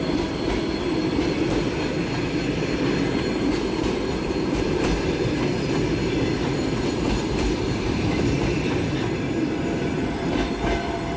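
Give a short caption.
Passenger coaches rolling past on the track: a steady rumble of wheels on rails, broken by irregular sharp clacks over rail joints, with a few faint, brief wheel squeals.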